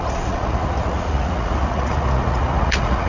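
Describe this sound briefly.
Steady rumble of highway traffic.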